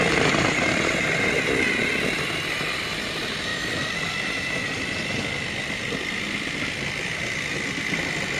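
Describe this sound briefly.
Battery-powered Trackmaster motorised toy train running along plastic track.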